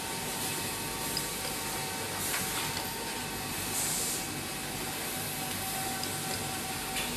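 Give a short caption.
Automatic bearing circlip assembly and inspection machine running.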